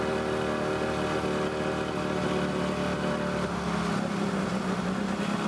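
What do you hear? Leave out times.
Motorboat engines running at speed over a hiss of wind and water spray.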